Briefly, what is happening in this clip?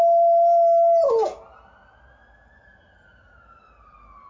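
Alaskan Malamute howling.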